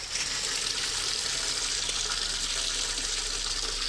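Steady rush of running water from a garden pond's pumped filter system, at an even level throughout.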